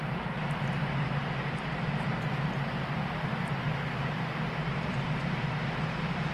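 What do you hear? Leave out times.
Freight train of tank wagons rolling past on the tracks, with steady wheel-on-rail noise.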